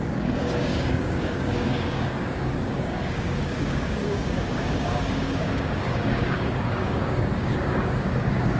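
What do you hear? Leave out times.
Steady rumble of city street traffic.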